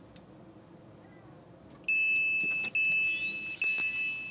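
Train passenger-door warning tone sounding as the doors open after the Open button is pressed: a loud steady high beep that starts about two seconds in, is broken twice for an instant and stops shortly before the end. A rising whine sounds over it near the end.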